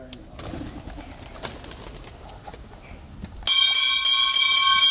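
Hanging temple bell rung rapidly, about four or five strikes a second for roughly two seconds, starting about two-thirds of the way in. The clear ringing dies away near the end. It is the loudest sound here.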